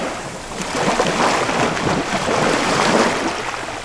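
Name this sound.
ocean waves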